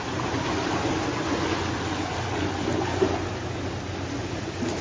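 Small waves washing against shoreline rocks, a steady wash of water, with a brief tap about three seconds in.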